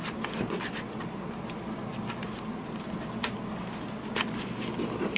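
Small plastic clicks and light rustling as a rechargeable LED headlamp's plastic battery box is handled and attached to its elastic headband, with a couple of sharper clicks near the middle, over a faint steady low hum.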